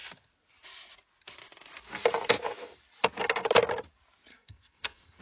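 Plastic tabs of a cabin air filter access cover being pried and popped out by a gloved hand: plastic scraping and rustling in two louder bouts midway, with a few sharp clicks.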